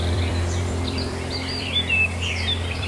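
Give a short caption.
Relaxing background track of birdsong, many short chirps over a low steady drone, fading out.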